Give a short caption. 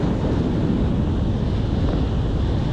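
Strong wind buffeting the microphone over the steady rush of breaking ocean surf.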